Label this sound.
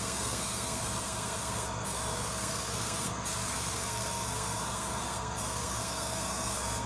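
spray gun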